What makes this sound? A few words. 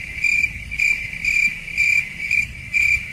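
cricket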